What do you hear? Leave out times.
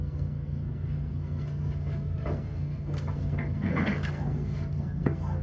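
Steady low hum of room noise.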